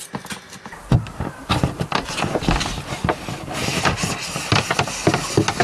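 Handling noise of a thin cable being fed through a drilled hole in a wooden panel and pulled through foam insulation: irregular scuffs, rustles and taps, with a sharp knock about a second in and a cluster of sharp taps past the middle.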